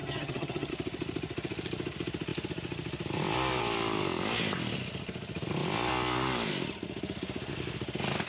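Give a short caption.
Sport quad's engine running hard, revved up and down several times in bursts as it climbs a muddy creek bed.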